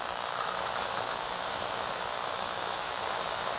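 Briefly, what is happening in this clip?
Small electric motors and gears of a motorised Lego Technic power shovel running, a steady hissing whir with a thin high whine.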